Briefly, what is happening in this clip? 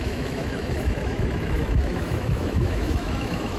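Steady low rumble of street ambience with a vehicle engine running.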